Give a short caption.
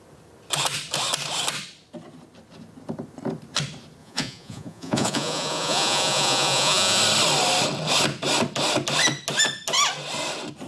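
DeWalt cordless drill/driver driving a long screw through two cabinet sides with no pilot hole. First comes a short burst.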